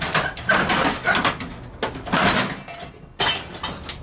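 Metal tools and odds and ends clattering and clinking as they are shoved about and picked through on a cluttered workbench: a run of irregular knocks and clinks.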